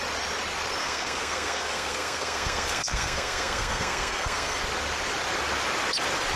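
Steady outdoor background hiss, broken twice by a short, sharp high-pitched tick, about two and a half seconds in and again about five and a half seconds in.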